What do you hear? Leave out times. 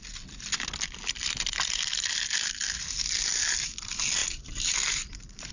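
Foil potato-chip packet crinkling and rustling in dense, rapid crackles as it is torn open and handled, the chips inside crunching as they are crushed.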